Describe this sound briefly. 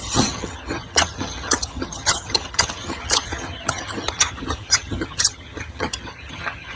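Close-up eating sounds: a man chewing and smacking his lips on mouthfuls of rice and vegetables, with many irregular sharp clicks, and wooden chopsticks scraping in a ceramic bowl.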